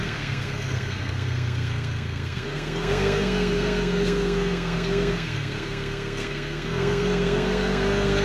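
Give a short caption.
Polaris RZR side-by-side engine revving up and easing off again and again while driving over a rough dirt trail.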